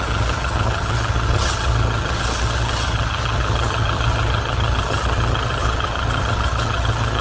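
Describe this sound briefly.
An engine idling steadily, a low even hum with a faint steady whine above it and a few light ticks.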